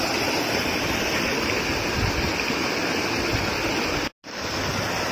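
Steady rush of water flowing through a narrow bamboo-mat channel in a field ditch. The sound cuts out for an instant a little past four seconds in.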